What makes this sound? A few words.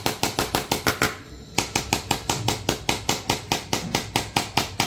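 hammer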